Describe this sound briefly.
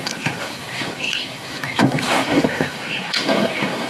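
Close-up mouth sounds of eating mango slices: irregular wet smacks, sucks and sharp clicks as the flesh is bitten and sucked off the peel.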